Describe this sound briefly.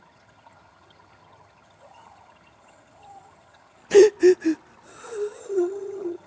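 A woman crying.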